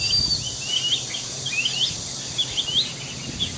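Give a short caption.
A chorus of small birds chirping: many short rising chirps throughout, with a few quick trills, over a steady high hiss.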